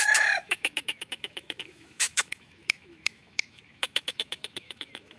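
A rooster crowing, the crow ending about half a second in, followed by a run of short, sharp clicks at irregular intervals.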